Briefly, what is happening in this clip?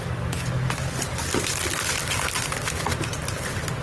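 Plastic bubble mailers crinkling and rustling as they are handled and stacked, with many small irregular crackles and taps, over a steady low hum.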